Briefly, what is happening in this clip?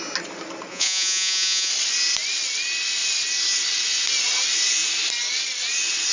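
Clinks and scrapes of steel parts being handled.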